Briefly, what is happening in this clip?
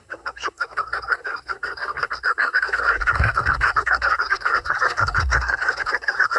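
Chukar partridges calling.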